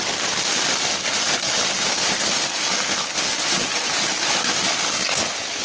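Water from an aquarium filter splashing and trickling into the tank, a steady crackly noise with a brief louder crackle about five seconds in.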